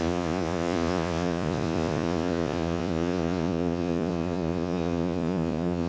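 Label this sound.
helicopter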